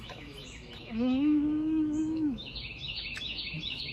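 A woman humming a long, steady 'mmm' with her mouth closed while chewing, about a second and a half long, over songbirds chirping repeatedly in the background.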